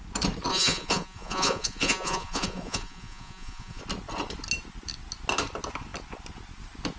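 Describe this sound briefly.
Scattered sharp metal clicks and clinks of an adjustable wrench working on a Titan LX80 spray gun's diffuser, tightening it as tight as it will go, over a steady low background noise.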